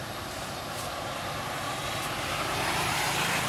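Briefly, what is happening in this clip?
Road traffic: motor vehicles driving past.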